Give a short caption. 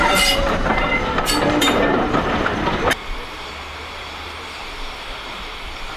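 Maroon BR Mark 1 passenger coaches rolling past close by, wheels squealing and clicking over the rail joints with a slowly falling squeal tone.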